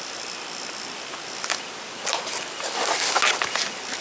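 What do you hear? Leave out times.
Hands handling basketball sneakers on a table.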